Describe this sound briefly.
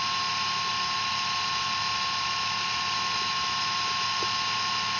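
Small corded electric shaver running on a bed with a steady high motor whine.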